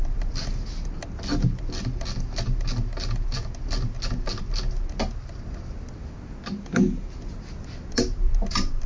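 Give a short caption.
Hand socket ratchet clicking in quick runs as the nuts are backed off the main bearing cap brace of a Jeep 4.0 inline-six.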